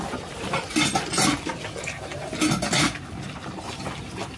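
A cow eating feed from a metal bowl, its muzzle knocking and scraping against the bowl in a few irregular knocks and scrapes.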